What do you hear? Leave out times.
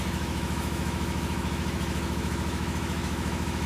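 Metal lathe running with a steady machine hum.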